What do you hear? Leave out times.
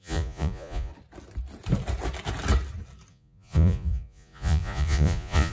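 Kitchen knife cutting iceberg lettuce on a wooden chopping board.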